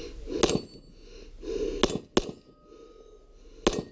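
Semi-automatic pistol fired four times: a single shot, a quick pair about a third of a second apart, then a last shot about a second and a half later.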